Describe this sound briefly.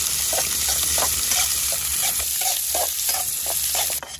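Onions frying in hot oil in a pan, sizzling while a spoon stirs and scrapes them with irregular knocks.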